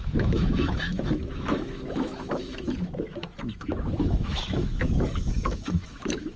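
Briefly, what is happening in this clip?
Wind rumbling on the microphone over a boat on choppy water, with small waves lapping at the hull.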